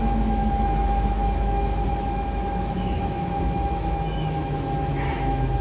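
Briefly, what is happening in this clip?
Siemens C651 metro car heard from inside: the GTO-VVVF inverter and traction motors whine in several tones that slide steadily down in pitch as the train slows, over a steady rumble of wheels on track.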